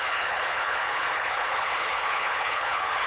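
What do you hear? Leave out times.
HO scale model freight train running past: the cars roll along the track with a steady mechanical drone and a few faint clicks.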